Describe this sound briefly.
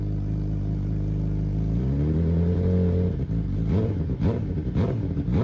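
Suzuki GSX-R1000 L9R superbike's inline-four engine, on a full Yoshimura titanium exhaust, idling and being blipped on the throttle.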